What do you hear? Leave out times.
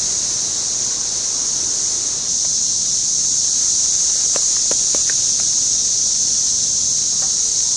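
Dense chorus of 17-year periodical cicadas, Magicicada cassini of Brood IV: a steady, high-pitched buzzing drone without a break, swelling and easing slightly in level.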